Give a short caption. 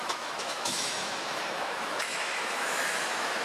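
Ice hockey game sound: a crowd of voices chattering and calling out.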